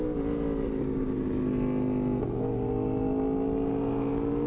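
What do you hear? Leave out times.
Aprilia RSV4 V4 engine with a Yoshimura exhaust, heard onboard, its pitch rising and falling again and again as the throttle is opened out of each curve and rolled off into the next. Steady wind rush on the microphone runs underneath.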